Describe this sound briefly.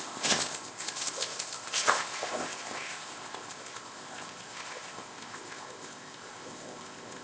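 Shallow creek water running steadily.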